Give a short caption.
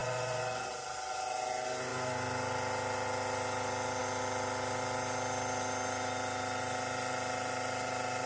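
A 2-inch indexable shoulder mill cutting 4140 steel at 1530 RPM, ramping continuously around a rectangular profile.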